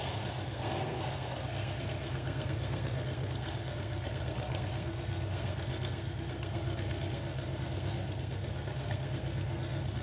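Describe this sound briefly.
A demolition derby car's engine idling loudly through open exhaust stacks that come straight up through the hood, heard right beside them.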